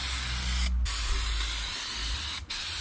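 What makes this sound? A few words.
aerosol spray can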